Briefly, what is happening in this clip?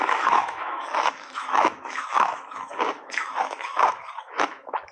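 Shaved ice being chewed close to the microphone.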